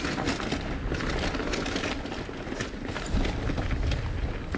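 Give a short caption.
Mountain bike riding down a dirt trail: tyre noise over dirt and rock.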